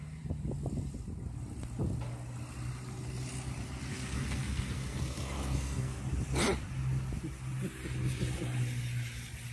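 A motor vehicle engine running steadily, growing louder through the middle and easing near the end, with a single sharp click about two-thirds of the way through.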